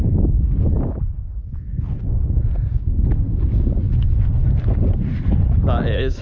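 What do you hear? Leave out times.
Wind buffeting a handheld camera's microphone, a steady low rumble, with a runner's footfalls on moorland grass.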